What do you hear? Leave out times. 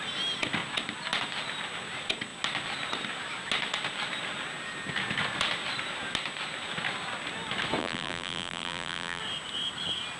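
Aerial fireworks shells bursting: a run of sharp bangs and crackles at irregular intervals over a steady background hiss.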